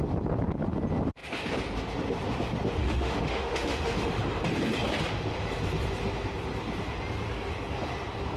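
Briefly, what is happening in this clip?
Passenger train running along the track, heard from an open coach door.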